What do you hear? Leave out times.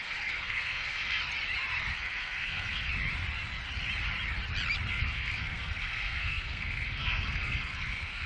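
A large distant flock of geese calling continuously, many overlapping honks and yaps blending into a steady chatter, over a low rumble.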